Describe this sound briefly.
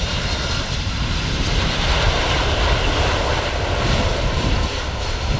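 Boeing 747-400's four turbofan engines at approach power as the jet flies low past.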